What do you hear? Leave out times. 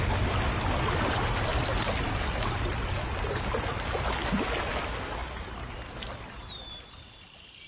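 Ambient nature soundscape.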